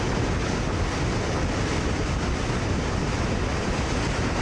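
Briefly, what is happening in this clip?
Steady rush of wind and road noise over the drone of a Honda VTR250's 250 cc V-twin cruising at about 108 km/h on an expressway.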